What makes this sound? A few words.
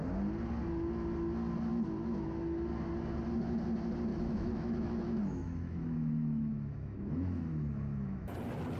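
car engine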